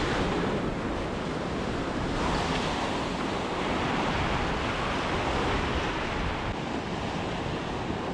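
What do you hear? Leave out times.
Ocean surf breaking and washing up the beach, with wind buffeting the microphone.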